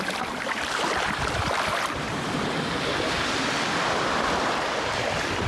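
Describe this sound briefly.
Small waves lapping and washing on a sandy beach at the water's edge.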